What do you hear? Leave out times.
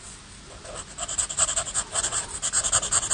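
Pen nib scratching on paper in quick, scribbled hatching strokes, faint and coming in short runs.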